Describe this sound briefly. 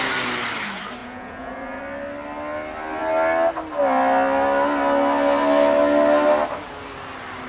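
Hillclimb race car engines at high revs.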